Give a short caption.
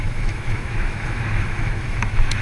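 Wind buffeting the microphone of a camera on a Salsa Mukluk fat bike riding along a narrow dirt path.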